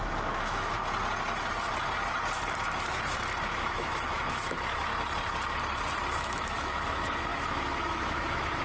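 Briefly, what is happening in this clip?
International DT466 diesel engine of a medium-duty truck idling steadily.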